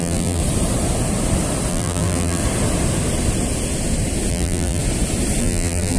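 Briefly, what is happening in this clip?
Ocean surf breaking on a sandy beach: a steady rushing wash of waves.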